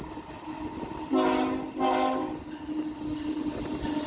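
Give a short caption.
Diesel freight locomotive horns sounding a series of blasts as trains pass.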